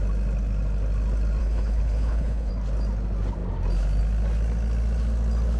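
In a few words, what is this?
bulldozer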